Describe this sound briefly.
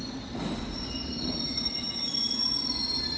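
London Underground S7 stock trains in a subway station.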